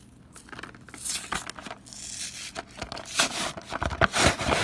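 Plastic-and-cardboard blister pack of a trading-card collection being pulled and torn open by hand, in several noisy bursts with the loudest near the end. The packaging is resisting being opened.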